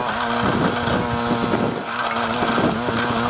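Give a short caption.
Walk-behind rotary tiller's small gasoline engine running.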